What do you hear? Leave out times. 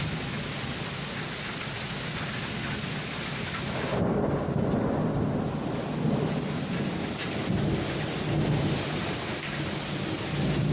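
Heavy rain pouring down steadily in a thunderstorm, with repeated low rumbles of thunder swelling and fading.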